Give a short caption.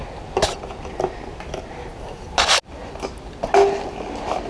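Irregular knocks, clicks and clatter of objects being handled.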